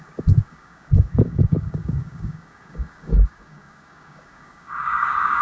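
Muffled underwater sound picked up by a submerged camera: a run of dull low thumps and knocks lasting about three seconds, then a steady muffled whir for about a second and a half near the end.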